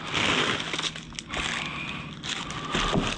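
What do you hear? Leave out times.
Rummaging through bin contents: plastic bags and snack packets rustling and crinkling, with occasional knocks.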